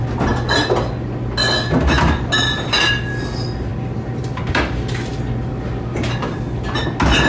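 A metal baking tray and bottles in the door shelves of a French-door refrigerator clinking and knocking as the doors are opened and the tray is slid onto a shelf, a few of the clinks ringing briefly like glass. Near the end the refrigerator doors shut with a loud thump.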